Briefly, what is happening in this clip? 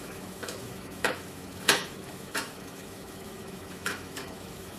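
Hand screwdriver driving screws into the plastic housing of a dry iron: irregular sharp clicks and ticks of the tool and plastic, coming in small clusters.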